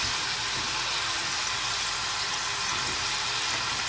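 Khvorost dough strips deep-frying in hot vegetable oil, a steady sizzle.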